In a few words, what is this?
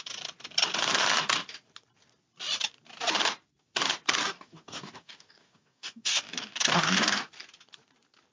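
scraping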